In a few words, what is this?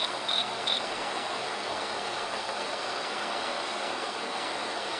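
chirping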